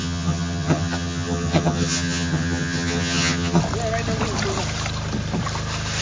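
Water sloshing and splashing in a plastic tub as a black gold-panning box full of concentrate is worked under the surface and lifted out, water running off it, with irregular splashes over a steady low motor hum.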